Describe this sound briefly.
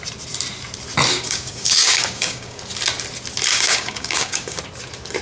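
Foil baseball-card pack being torn open and its wrapper crinkled, in scattered short rustling bursts.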